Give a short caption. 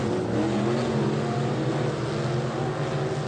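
A field of USRA Limited Modified dirt-track race cars running laps in a heat race, their V8 engines rising and falling in pitch as the pack passes.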